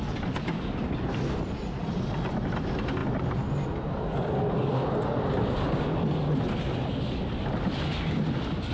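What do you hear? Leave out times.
Mack Rides extended wild mouse coaster car running along its steel track: a steady, loud rumble and clatter of the wheels, with rushing air on the rider-mounted microphone.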